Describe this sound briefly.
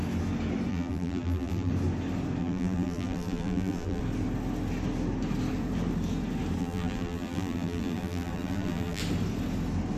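ZiU-682 electric trolleybus running, a steady low hum and rumble.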